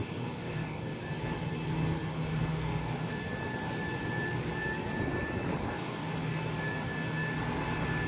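Volvo EW205D wheeled excavator, rigged as a material handler with a grapple, working as it slews its boom and swings a crate: the diesel engine runs under load with a steady high whine over it that grows stronger in the middle.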